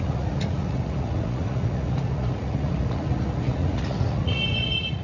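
A large karahi of mutton gravy boiling hard, stirred with a metal spatula, over a steady low rumble of road traffic. A vehicle horn toots briefly about four seconds in, the loudest sound.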